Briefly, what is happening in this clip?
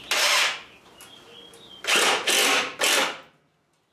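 Cordless drill driving drywall screws into pallet-wood boards in several short bursts.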